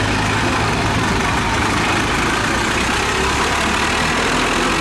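Old Zetor tractors' diesel engines running steadily under load as they drive through deep mud, with crowd chatter behind.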